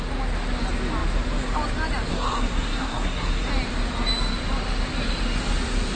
Zuoying, Kaohsiung - Waiting for the train passengers
Outside the high-speed rail station, Sony PCM D50 + Soundman OKM II